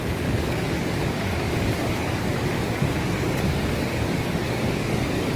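Steady rushing of the Ganga (Bhagirathi) river running high and fast in flood.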